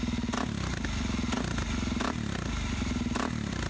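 Suzuki DR-Z400 supermoto's single-cylinder four-stroke engine running through an aftermarket slip-on muffler with its spark arrester and baffle removed. The open exhaust note dips and picks back up about once a second.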